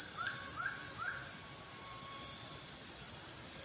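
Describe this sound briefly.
Dense insect chorus: a steady high buzz with a fast pulsing texture.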